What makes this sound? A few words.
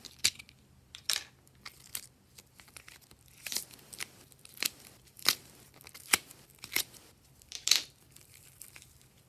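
slime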